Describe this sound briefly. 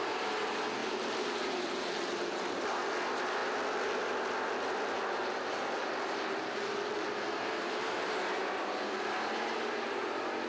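A field of pro race trucks running laps together, their Chevrolet crate-motor V8s blending into one continuous drone. Several engine notes rise and fall as trucks come past and pull away.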